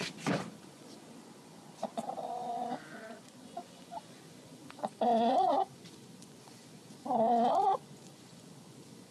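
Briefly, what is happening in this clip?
Hens calling close up.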